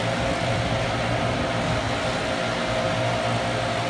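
A motor or machine running steadily, a constant hum with one held mid-pitched tone over a low drone and background hiss.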